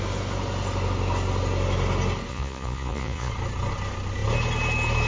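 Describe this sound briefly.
JCB 3DX backhoe loader's diesel engine running under load, its note rising and falling as the machine lifts, drives and tips its front bucket.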